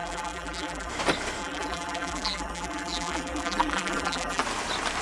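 Chevrolet HHR running and pulling slowly away, a steady engine and vehicle hum, with a single click about a second in.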